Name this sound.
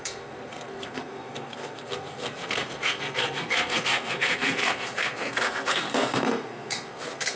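hand tool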